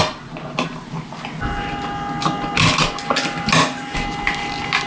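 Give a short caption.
Small metallic clicks and taps of needle-nose pliers working copper wire ends against a wall outlet's screw terminals.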